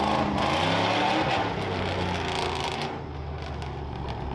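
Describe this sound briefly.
Pickup race truck's engine revving hard over rough dirt, its pitch rising and falling again and again as the driver works the throttle.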